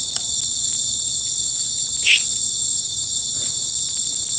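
Steady high chorus of night insects, with a single brief burst of noise about two seconds in.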